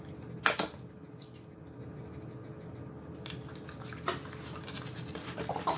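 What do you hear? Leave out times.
Husky-type dogs vocalizing in short bursts, with a few sharp taps as eggs are cracked on the rim of a stainless steel bowl.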